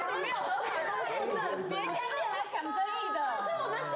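Several people talking over one another, lively overlapping chatter.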